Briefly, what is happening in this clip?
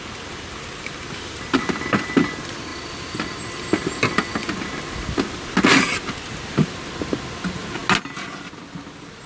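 A kitchen knife slicing a carrot on a camp table, with a series of separate sharp knocks and clicks as the blade hits the tabletop and as vegetables and utensils are handled.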